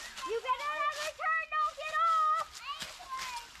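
A young child's high-pitched voice in one long, wavering shout, starting about half a second in and lasting about two seconds, with a couple of sharp clicks and another short child's call near the end.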